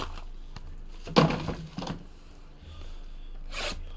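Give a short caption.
Sealed trading-card boxes being torn open by hand: cardboard and wrapper tearing and crinkling, with scattered knocks as boxes and packs are handled on the table.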